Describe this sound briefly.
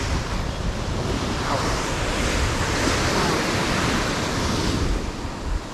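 Sea waves washing and surging, with wind rumbling on the microphone.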